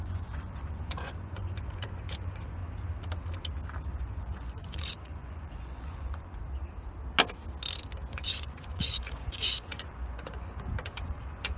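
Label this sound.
ratchet wrench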